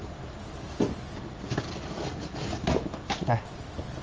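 A few short plastic clicks and knocks as a flat-pin plug is handled and pushed into a universal plug adapter, the sharpest one about three seconds in.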